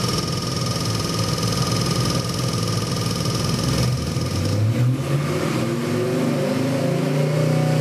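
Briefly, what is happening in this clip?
Chevy 350 small-block V8 crate engine with cast iron heads running on an engine dyno.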